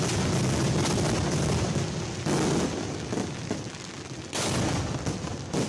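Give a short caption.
Fireworks fired at close range from the racks.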